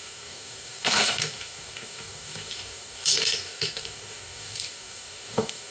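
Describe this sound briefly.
Metal clicks and clatters of a small engine's clutch and housing being handled and taken off by hand.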